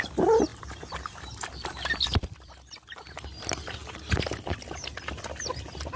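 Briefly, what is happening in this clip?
Several dogs lapping and chewing wet food from a tyre feeder, a steady run of small wet smacks and clicks, with chickens clucking now and then.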